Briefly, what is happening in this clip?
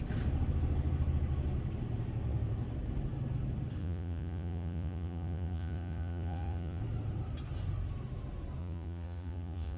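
A road vehicle driving at a steady cruise, heard from inside its cabin.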